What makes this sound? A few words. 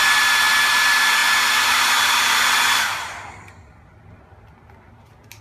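hair dryer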